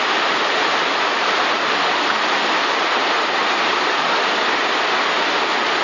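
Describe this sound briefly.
Violent hailstorm: hail pelting the pavement and rooftops in a dense, steady hiss that never lets up.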